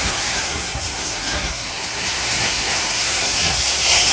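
Small waves breaking and washing up a sandy beach in a steady surf wash that swells slightly near the end, with wind rumbling on the microphone.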